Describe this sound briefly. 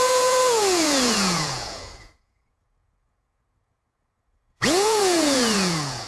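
Vacuum cleaner motor with its fan being switched on and off: three quick bursts that whine up and coast down in pitch.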